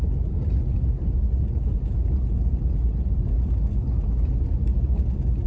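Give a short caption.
Steady low rumble of a car's engine and tyres heard inside the cabin while driving.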